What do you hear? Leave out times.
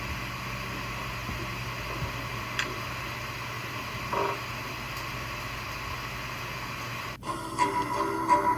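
Steady background hiss and hum from the playback of an old VHS tape over its silent title cards, with a few faint clicks.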